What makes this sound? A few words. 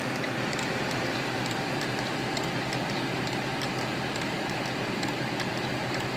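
whirligig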